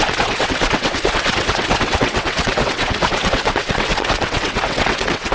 Soundscapes > Indoors
Mixing instant drink powder in a shaker - long version -
Recorded the sound of mixing instant drink powder in a shaker. Recorded with a Zoom H1n and Movo X1-Mini.
water, instant, drink, shaker, mixing, MovoX1mini, powder, H1n, shaking